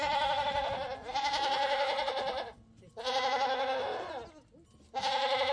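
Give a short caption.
Livestock bleating.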